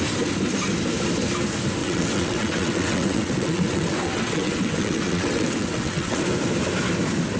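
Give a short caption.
Coal hopper cars of a heavy freight train rolling past steadily, their steel wheels running on the rails in an even, unbroken noise.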